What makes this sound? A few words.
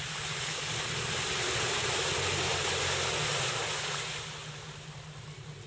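SUV in mud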